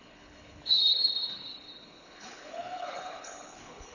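A referee's whistle blown once: a single steady high note about a second long, starting about a second in. Fainter crowd and court sounds echo in a large gym.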